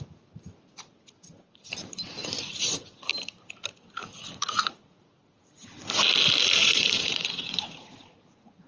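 Spinning rod and reel being handled close to the microphone: scattered rustles and clicks, then a louder rushing noise that starts sharply about six seconds in and fades over about two seconds.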